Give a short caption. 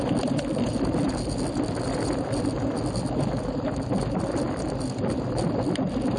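Steady rattle and rumble of a road bike climbing slowly over rough asphalt, picked up by a camera mounted on the handlebars: tyre noise on the coarse surface and the bike and mount shaking.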